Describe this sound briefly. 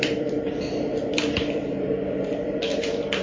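Motorcycle engine from a riding video, heard through a TV's speakers, droning at a steady pitch, with a scatter of sharp clicks.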